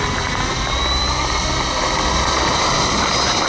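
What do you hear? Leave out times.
Radio-controlled Pilatus PC-6 Turbo Porter model on its takeoff run, its motor and propeller whine rising steadily in pitch as it speeds up toward the listener.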